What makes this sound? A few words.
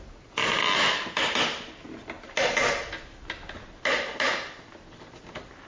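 plastic tabs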